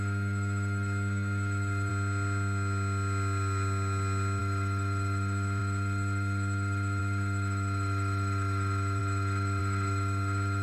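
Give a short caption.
Electric motor and propeller of a HobbyZone Super Cub RC plane heard close up from an onboard camera.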